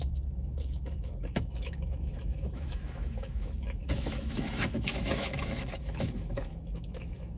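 A person chewing a mouthful of barbecue rib meat with soft wet mouth sounds and small clicks, busier for a couple of seconds past the middle, over a steady low hum.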